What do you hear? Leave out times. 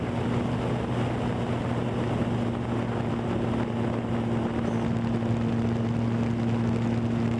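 RC Super Cub model airplane's motor and propeller running at a steady, even pitch, heard from the camera mounted on the plane, with wind rushing past.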